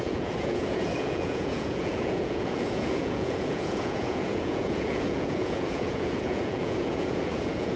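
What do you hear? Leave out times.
Freight train of open high-sided wagons rolling along the track, giving a continuous, steady wheel-on-rail noise.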